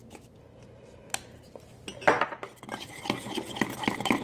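A metal spoon stirring a shampoo mixture in a stainless steel bowl, clinking and scraping rapidly against the bowl's sides. The stirring starts about halfway through.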